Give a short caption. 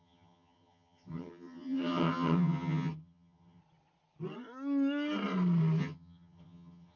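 African lion roaring: five long, deep moaning roars.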